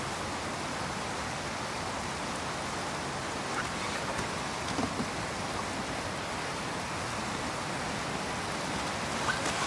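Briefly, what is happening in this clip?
River rapids rushing steadily over granite rock.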